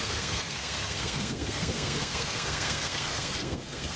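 Steady rushing noise of wind on the microphone and water from a moving river boat, over a low engine drone.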